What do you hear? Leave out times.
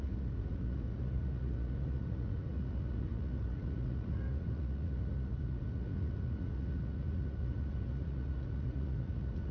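Cabin noise of a Boeing 737-700 in flight: the CFM56-7B engines and rushing air make a steady, loud low rumble with a faint steady whine above it.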